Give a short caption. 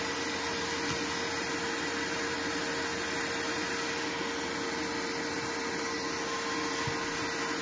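Hot air rework gun blowing steadily: a constant airy rush with a faint steady hum.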